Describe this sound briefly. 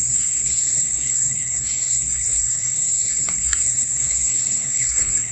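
Steady high-pitched drone of insects.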